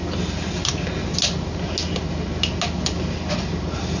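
A few sharp, light clicks and taps, scattered over about two seconds, above a steady low hum: small handling noises from a glass of ice and a plastic drink bottle.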